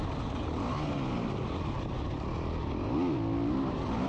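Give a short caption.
Honda CRF450 single-cylinder four-stroke motocross engine heard on board while the bike is ridden hard, its pitch rising and falling over and over as the throttle is opened and rolled off and the gears change.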